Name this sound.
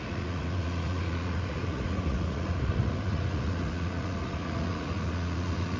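diesel engine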